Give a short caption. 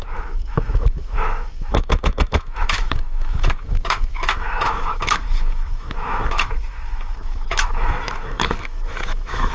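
Paintball markers firing: a string of sharp pops, some single and some in quick bursts.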